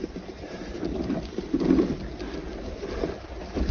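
Dog sled runners sliding and scraping over packed snow in a steady rushing hiss, with wind buffeting the microphone.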